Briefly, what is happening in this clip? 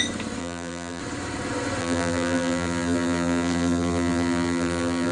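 Milling machine running steadily as a keyseat cutter cuts a keyway into a steel shaft under cutting oil.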